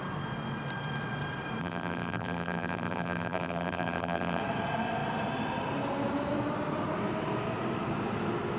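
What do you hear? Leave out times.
MTR K-Train electric multiple unit pulling away and gathering speed.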